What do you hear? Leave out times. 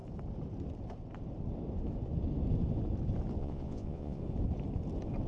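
Mountain bike descending a rough dirt trail at speed: wind rumbling on the helmet-mounted camera's microphone, with scattered rattles and knocks from the tyres and frame over the ground.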